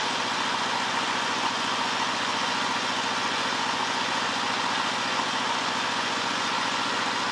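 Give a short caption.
Riding garden tractor's engine running steadily at a constant speed while its freshly rebuilt Hydro-Gear hydrostatic transmission is run to purge air from the oil.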